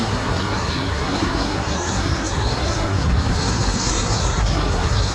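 Birds chirping with many short high calls and quick pitch slides, over a steady hiss and low rumble.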